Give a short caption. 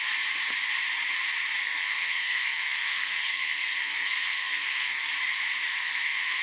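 A steady insect chorus: a constant high buzz at an even level, without pauses.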